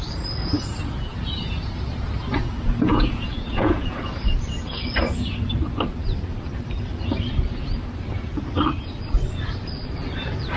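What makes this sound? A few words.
handling noise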